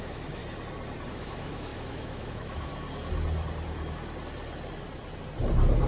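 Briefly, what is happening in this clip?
Piper Tri-Pacer's engine idling with a steady low rumble, heard inside the cockpit as the plane rolls out on a grass runway. Several thumps and rattles from the landing gear on the uneven turf.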